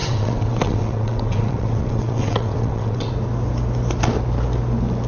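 Oracle cards being dealt one at a time onto a cloth-covered table: a few faint, short clicks as cards are drawn and laid down, over a steady low hum.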